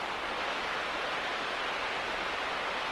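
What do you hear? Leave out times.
Steady rushing of a mountain river over shallow rapids, even and unchanging.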